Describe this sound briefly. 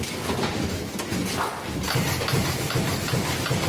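An automatic plastic-card punching and sorting machine running: a steady mechanical hum with a dense, continual clatter of clicks from its moving parts.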